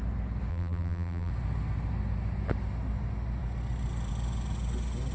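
A steady low machine hum, with one short click about two and a half seconds in.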